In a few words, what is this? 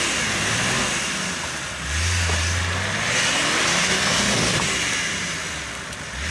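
off-road vehicle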